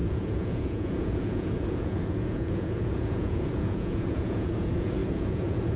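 Steady engine drone and tyre and road noise heard from inside a vehicle's cab cruising at motorway speed, deep and unchanging.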